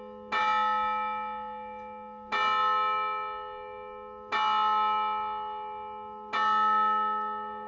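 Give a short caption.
A church bell tolls slowly as a funeral knell over a steady low drone note.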